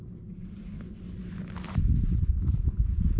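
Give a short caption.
Steady low electric hum of a bow-mounted trolling motor.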